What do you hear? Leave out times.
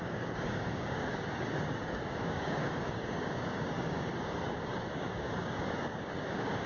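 Urriðafoss, a high-flow waterfall and rapids on the Þjórsá river, rushing steadily.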